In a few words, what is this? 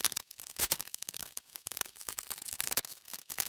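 plastic panels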